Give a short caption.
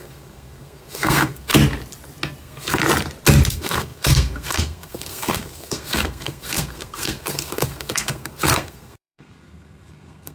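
Hands squeezing and poking a thick, putty-like pale blue slime in a bowl: a fast, irregular stream of sharp, sticky pops and clicks.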